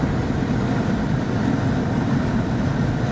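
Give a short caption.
Road noise inside a moving car.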